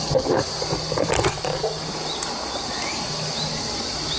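Tsukutsuku-boshi cicadas (Meimuna opalifera) calling: a steady high drone with short rising chirps repeating over it. Two brief louder noises come near the start, about a second apart.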